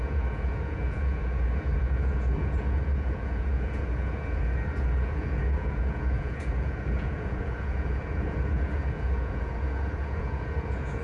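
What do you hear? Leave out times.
ScotRail Class 385 electric train's traction motors whining in several steady tones over a deep running rumble, heard inside the carriage by the doors. The train is holding a steady speed. A few light clicks come in now and then.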